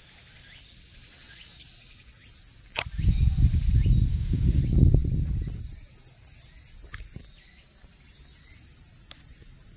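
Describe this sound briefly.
A steady high-pitched chorus of insects.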